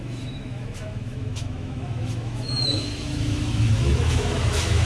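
Low, steady background rumble of a shop, with a few faint clicks, growing louder over the last couple of seconds.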